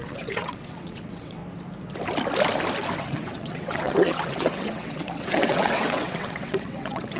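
Kayak paddle blades dipping and splashing in the water of an inflatable kayak being paddled, coming in several louder bursts a second or so apart.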